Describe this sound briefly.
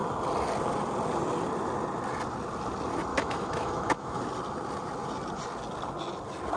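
Skateboard wheels rolling steadily over asphalt, with the board grinding along concrete ledges. Sharp clacks of the board popping and landing come at irregular intervals.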